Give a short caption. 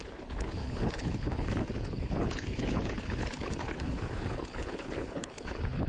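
Wind rushing over the microphone as a 2018 Orbea Rallon enduro mountain bike descends a trail at speed, with the tyres and bike rattling over rough ground in frequent sharp knocks.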